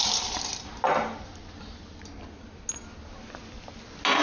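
Dry roasted lentils (chana, urad and moong dal with dried chillies) poured from a steel plate into a small steel grinder jar, a hissing rattle of grains that fades out, then a sharp steel clink about a second in. A short rustling burst near the end.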